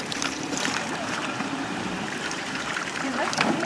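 Small outboard motor on a jon boat running steadily, with water noise around the hull.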